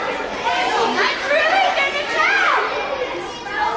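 Children and adults talking over one another in a school gym. One voice rises and falls sharply in pitch about two and a half seconds in.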